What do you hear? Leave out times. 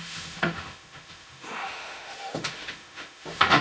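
Hard plastic clicks and knocks as a toilet seat and lid are handled and fitted onto a plastic compost toilet.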